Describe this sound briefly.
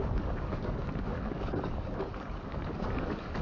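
Mountain bike running fast down a muddy, leaf-covered forest trail, heard through an action camera's microphone: a steady rumble of wind and tyres with frequent short knocks and rattles as the bike jolts over the rough ground.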